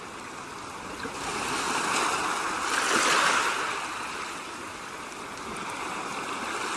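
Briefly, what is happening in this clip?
Sea waves breaking on a beach.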